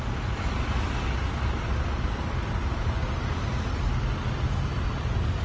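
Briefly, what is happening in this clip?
Diesel buses and cars idling and creeping through queued traffic: a steady low engine rumble.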